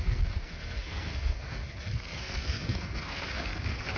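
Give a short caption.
Wooden dog sled pulled over snow: a steady hiss of the sled sliding on the snow, with wind buffeting the microphone in a low, uneven rumble.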